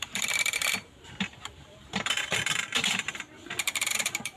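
Stainless-steel cooking pots and lids clinking and rattling against each other as they are handled, in three short bursts of metallic clatter.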